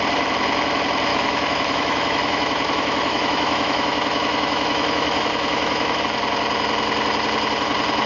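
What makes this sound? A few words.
lawn mower engine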